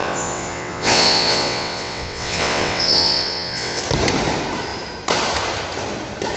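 Badminton rally: a few sharp racket strikes on the shuttlecock about a second apart, with short squeaks of court shoes on the floor.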